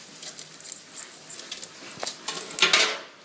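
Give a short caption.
Power-supply cables being handled and pulled loose inside a metal PC case.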